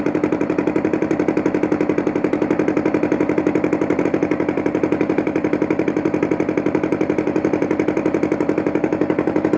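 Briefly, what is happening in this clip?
Motorboat engine running steadily at an even speed, with a fast regular chugging pulse.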